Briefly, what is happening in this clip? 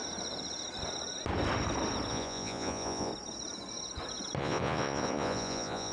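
Aerial firework shells bursting.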